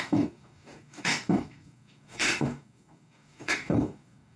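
Clap push-ups on carpet: four repetitions, about one every 1.2 s. Each is a sharp hand clap followed a quarter second later by a duller thud as the hands land back on the carpeted floor.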